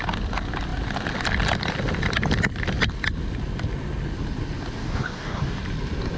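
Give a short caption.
Waterfall pouring down on the raft and directly onto the microphone.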